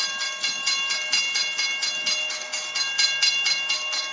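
Battery-powered toy steam train running on its plastic track: a fast, even clicking, about six a second, over a steady high motor whine. It cuts off abruptly just before the end.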